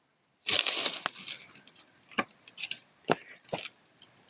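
Rustling and crackling handling noise, loudest for about a second near the start, followed by a handful of sharp clicks.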